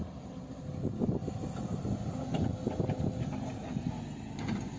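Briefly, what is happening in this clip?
Excavator diesel engines running steadily at the landslide clearing work, with irregular crunching of footsteps on railway ballast stones.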